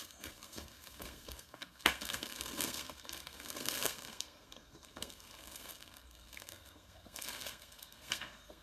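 Clear plastic wrap crinkling as it is pulled off a wooden bed tray, broken by several sharp knocks as the tray's wooden frame is handled; the loudest knock comes about one and a half seconds in.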